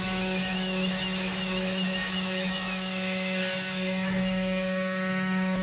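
CNC wood-carving router running steadily as it cuts into wood: a constant motor hum under a cutting hiss. A higher whine wavers up and down in pitch during the first half.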